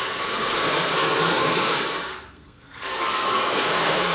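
Homemade RC car's electric drive motors whirring through their gears as the car drives across a tiled floor. The whir dies away about two and a half seconds in, then picks up again half a second later.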